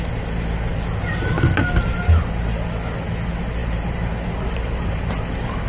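Scissors snipping through folded tissue paper, faint against a steady low hum, with one sharp click about one and a half seconds in.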